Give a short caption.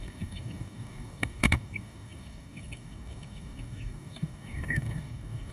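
Young light Sussex chicks pecking and scratching at the camera and the wood shavings close to it.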